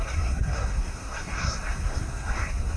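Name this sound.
goose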